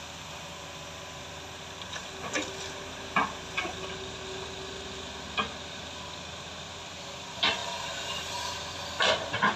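Crawler excavator working: its diesel engine and hydraulics run steadily with a held whine, and short sharp clanks and thuds sound every second or two as the bucket swings to the dump truck and back to dig, the loudest about nine seconds in.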